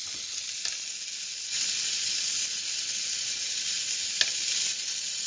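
Galette frying in butter in a pan: a steady sizzle, with a wooden spatula pressing and folding it in the pan and one sharp tap about four seconds in.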